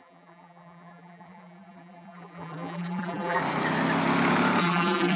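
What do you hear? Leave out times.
1957 Chevrolet Corvette's V8 engine driving up and passing close by: it grows steadily louder, peaks, and drops in pitch as the car goes past.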